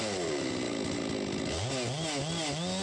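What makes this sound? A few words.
chainsaw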